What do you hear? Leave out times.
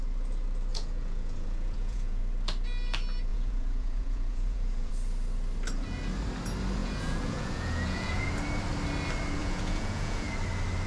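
Dennis Eagle bin lorry's Volvo six-cylinder turbo diesel.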